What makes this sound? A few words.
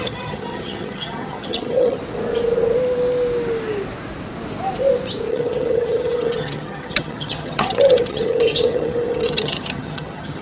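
dove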